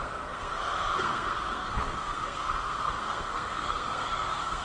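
Several radio-controlled off-road racing cars running on a track, heard as a steady whine and hiss with a faint wavering higher whine as the cars move about.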